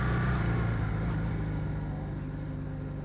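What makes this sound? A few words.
motorcycle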